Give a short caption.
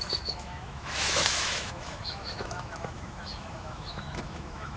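Open-air ambience.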